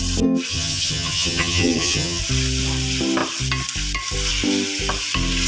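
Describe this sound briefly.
Chicken pieces, onion and red bell pepper sizzling as they sauté in hot oil in a metal pot, stirred with a wooden spoon.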